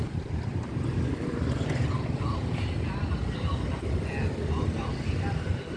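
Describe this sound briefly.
Small motorbikes and scooters running as they pass on a busy street, a steady low traffic rumble.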